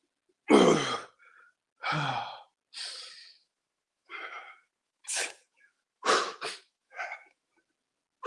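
A man breathing hard under exertion: about eight short, forceful exhales. The first two are voiced sighs that fall in pitch, and the later ones are quicker, breathy puffs.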